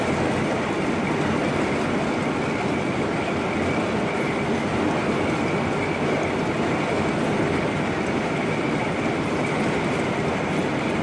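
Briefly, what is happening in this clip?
Large lathe deep-hole boring an Inconel 625 bar, with the workpiece turning and flood coolant gushing out of the bore with the turnings: a loud, steady machining and splashing noise.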